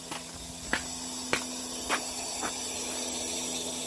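Propane burners of a pig roaster running, a steady hiss of gas flame. A few sharp ticks come about every half second through the first part.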